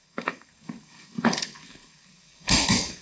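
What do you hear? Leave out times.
Click-type torque wrench with a 19 mm socket tightening a tractor's front wheel bolts to 110 foot-pounds: a few short, sharp clicks and knocks.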